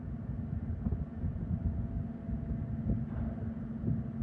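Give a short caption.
Wind rumbling on the microphone over a low, steady hum from the approaching lake freighter's EMD diesel engines.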